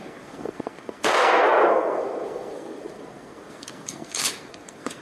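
A single shotgun blast about half a second in, fired at a snowshoe hare, with its report dying away through the woods over a second or so. A few light clicks and knocks follow near the end.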